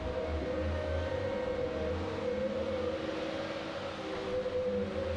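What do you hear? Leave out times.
Tigercat 234B log loader's diesel engine and hydraulics running under load as the grapple swings. A steady whine wavers slightly in pitch, and the engine surges several times.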